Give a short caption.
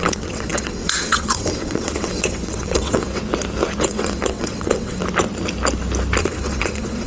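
Close-miked chewing of a breaded chicken nugget with the mouth closed.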